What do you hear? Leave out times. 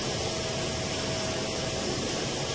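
Steady whooshing air and machinery hum of HVAC equipment running in a mechanical room, with a steady mid-pitched tone that breaks off briefly a few times. A few faint knocks sound over it.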